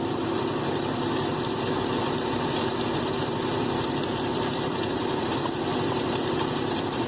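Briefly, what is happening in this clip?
Heavy truck's diesel engine running steadily at a constant pitch under load on a dirt grade, heard from inside the cab.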